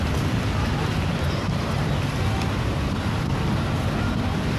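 Steady low rumble of wind on the microphone over outdoor ambience, with a couple of faint knocks.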